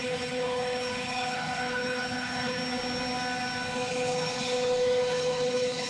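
CNC router spindle running steadily as its bit carves a relief into a wooden panel: a steady whine of several pitches over the hiss of the cut.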